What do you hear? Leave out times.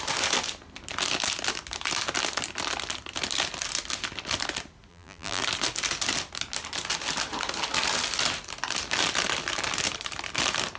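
Thin clear plastic bags crinkling as bagged plastic model-kit runners are handled and lifted out of a box, in bursts broken by a few short pauses.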